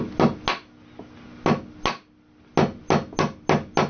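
Hammer tapping a wooden dowel used as a drift to drive the gummed-up threaded post-locking rod out of a Rockwell RC-33 planer's casting. Sharp blows come three in quick succession, then two, then a steady run of about three a second.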